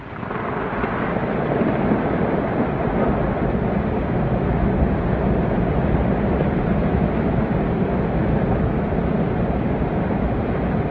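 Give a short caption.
Snow avalanche pouring down a cliff face.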